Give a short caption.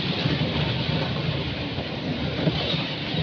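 Bumper cars running around the ride floor: a loud, steady rolling rumble from the cars' wheels and motors, with no clear single bump standing out.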